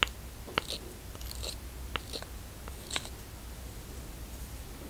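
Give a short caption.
A wooden spoon stirring thick chocolate mask paste in a small ceramic bowl: soft sticky, wet sounds, with about six sharp clicks spread unevenly where the spoon knocks the ceramic.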